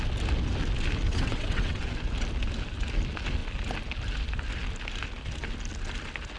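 Mountain bike rolling along a dirt and gravel trail: steady tyre and wind rumble on the handlebar-mounted microphone, with scattered small clicks and rattles from the bike and loose stones.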